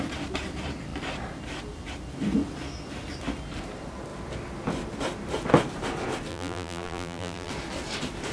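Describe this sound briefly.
Paintbrush bristles rubbing across canvas in many short, quick strokes, close up.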